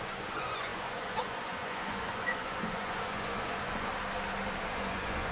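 Light clicks and small metallic squeaks from hands working the wire-feed drive of a Lincoln Power MIG 260 welder: its pressure arm and drive rolls being set down on the wire. A cluster of clicks comes in the first second, then a few scattered ones, over a steady low hum.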